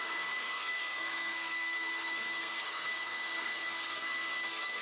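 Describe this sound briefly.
Hair dryer blowing steadily to dry wet paint on a canvas.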